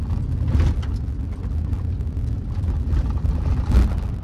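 Pickup truck driving on a gravel road, heard from inside the cab: a steady low rumble of tyres and engine, with two louder jolts about a second in and near the end.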